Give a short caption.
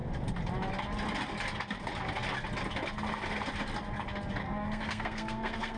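Seat Ibiza GTI rally car heard from inside the cabin.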